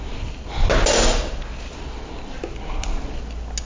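Spoon scraping against a metal stockpot, once for about half a second about half a second in, then a few faint clicks of utensil handling, as excess salsa is taken out of an overfilled canning jar.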